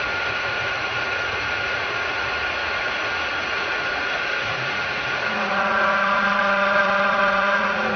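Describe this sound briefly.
Precision Matthews PM-727M CNC mill cutting metal angle with an end mill under coolant spray: a steady spindle and cutting noise with a constant high whine, while the stepper-driven axes hum at low pitches that step up and down as the feed changes.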